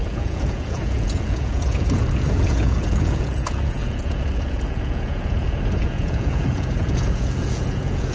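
Car heard from inside the cabin while driving along a rough dirt road: a steady low rumble of engine and tyres that swells briefly about two and a half seconds in. Two sharp clicks come through, one about three and a half seconds in and one near the end.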